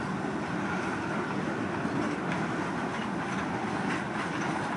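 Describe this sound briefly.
Freight train's tank cars rolling slowly past, a steady rumble of steel wheels on rail.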